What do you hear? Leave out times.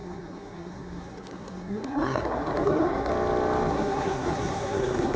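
Boat's outboard motor running steadily.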